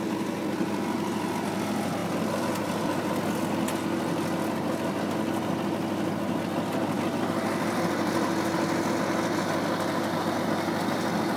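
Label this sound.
tractor engine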